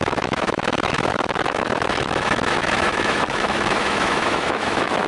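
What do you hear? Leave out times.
Steady rushing noise of the filming helicopter heard from aboard, with a faint, thin, steady whine over it.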